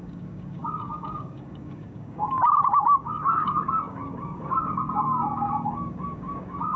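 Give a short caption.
Zebra dove (perkutut) cooing: phrase after phrase of quick, rippling staccato coos.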